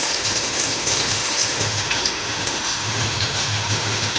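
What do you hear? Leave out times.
Arrowroot-coated mushroom pieces deep-frying in hot oil.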